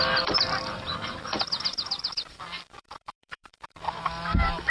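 Mostly near silence, with two sharp taps on a laptop keyboard about half a second and one and a half seconds in. Faint bird chirps sound near the start and again toward the end.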